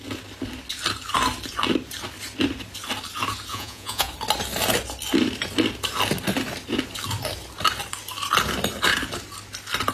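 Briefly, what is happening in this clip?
Ice cubes being bitten and chewed: a rapid, irregular run of crunches and cracks that keeps going throughout.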